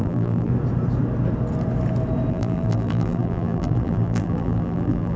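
Cabin noise of an N700 series Shinkansen train running on the line: a steady low rumble with an even roar over it, and a few faint ticks.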